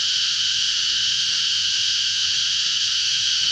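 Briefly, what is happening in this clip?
Steady chorus of insects: a high, even buzzing drone, unbroken and unchanging in level throughout.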